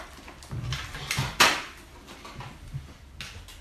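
Small plastic toy pieces and cases being handled, with light clicks and rattles and one sharp plastic click about one and a half seconds in.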